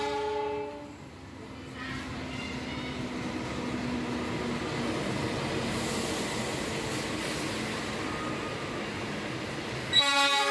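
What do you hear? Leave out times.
A KAI diesel locomotive sounds its horn as it hauls the Lodaya passenger train in past the platform.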